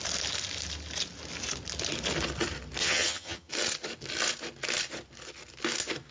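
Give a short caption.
Slime being squeezed, kneaded and pulled apart by hand, giving dense runs of sticky pops, clicks and crackles.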